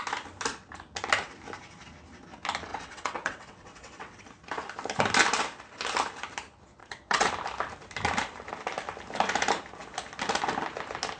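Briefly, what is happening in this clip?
Paper flour bag crinkling and rustling in repeated bursts as flour is shaken out of it into a stainless steel bowl.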